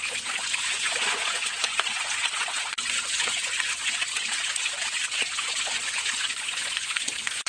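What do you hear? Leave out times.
Water pouring from a bamboo pipe and splashing onto the paddles of a small bamboo water wheel and into a shallow pond.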